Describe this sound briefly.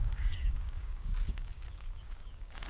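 Hushed whispering during a stalk through dry bush.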